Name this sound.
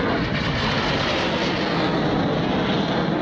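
jet aircraft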